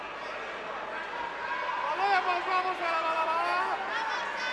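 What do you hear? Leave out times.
Raised voices calling out in an arena hall, higher-pitched than the commentary, coming and going over a steady background of hall noise.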